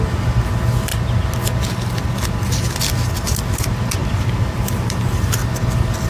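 Painter's tape being slowly peeled off a painted wooden panel: faint scattered crackles and sharp little ticks, thickest around the middle.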